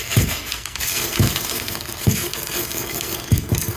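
Steel BBs pouring from a plastic container's spout into a hole drilled in a wooden mallet head: a scattered rattle with about half a dozen sharper clicks as they drop in.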